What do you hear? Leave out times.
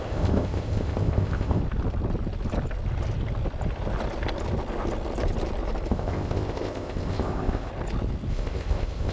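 Wind buffeting the microphone of a camera on a moving mountain bike: a steady low rumble, with many small clicks and knocks from the bike jolting over rough ground.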